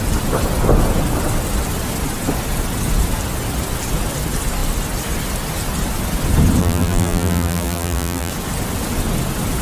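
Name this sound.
thunderstorm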